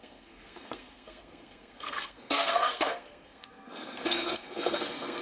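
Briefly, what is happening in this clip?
Metal clinking and knocking of cookware: a black iron rod or tool knocking against the iron wok and stove as firewood sticks are shifted in the fire.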